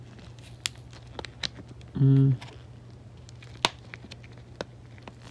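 Cardboard lighter packaging handled and pried at with gloved hands: light crinkling with a few sharp clicks scattered through. A brief voiced 'mm' about two seconds in.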